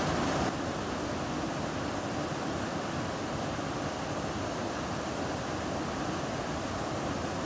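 Steady rush of fast-flowing river water pouring over a weir, picked up by the camera's built-in microphone; it drops slightly in level about half a second in.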